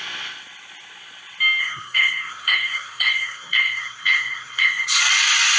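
Steam locomotive sounds: a locomotive bell rings seven times, about two strokes a second, then a loud steady hiss of steam starts about four and a half seconds in.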